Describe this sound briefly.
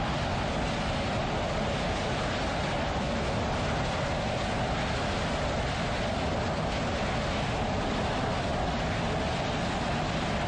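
Boeing EA-18G Growler's twin General Electric F414 turbofan jet engines at full takeoff power: a loud, steady jet roar through the takeoff roll and climb-out.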